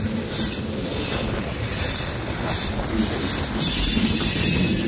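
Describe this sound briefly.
Freight cars of a manifest train rolling past with a steady rumble of wheels on rail.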